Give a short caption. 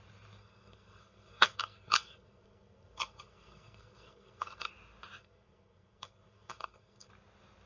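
Wooden hand cards carding merino wool: scattered short scratchy strokes and clicks as the carding teeth brush through the fibre.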